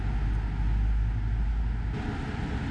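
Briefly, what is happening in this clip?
Steady heavy road traffic on a wide city avenue.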